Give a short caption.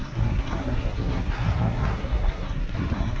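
Wind rushing steadily over the microphone, mixed with the rumble and constant rattle of a mountain bike's tyres and frame on rough ground at race speed.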